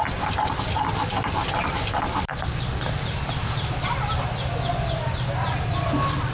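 Stone pestle knocking and grinding on a flat stone grinding slab (shil-nora) as ginger is ground to a paste: a quick run of sharp clacks for about three seconds, ending in one louder clack.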